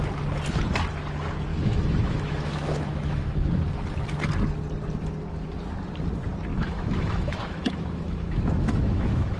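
Wind rumbling on the microphone, with scattered clicks and clatter of oyster shells and rocks being handled. A sharp plastic knock about seven and a half seconds in comes from the crab bucket's lid being handled.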